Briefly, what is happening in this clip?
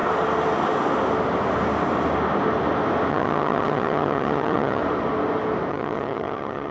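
Great Western Railway High Speed Train, a Class 43 diesel power car set, pulling out and moving away.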